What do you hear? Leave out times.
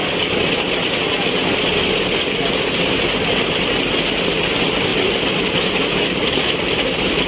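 Heavy rain pouring down in a steady, dense hiss that does not let up.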